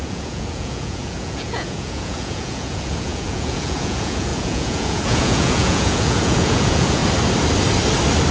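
Steady rushing of Bridal Veil Falls' water crashing onto the walkway deck close by, a dense white-water noise that turns louder and fuller about five seconds in.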